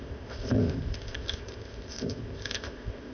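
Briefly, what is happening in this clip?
Sockeye salmon being worked free of a drift gillnet at the side of a boat: a few dull thumps.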